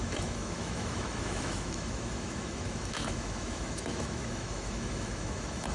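Cardboard boxes being handled and shifted in a pickup bed: four short knocks and thuds, the loudest about two and a half seconds in, over a steady low background hum.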